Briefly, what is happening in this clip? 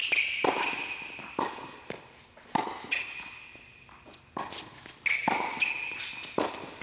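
Tennis balls struck back and forth in a fast net volley rally.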